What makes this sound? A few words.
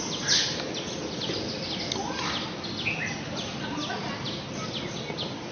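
birds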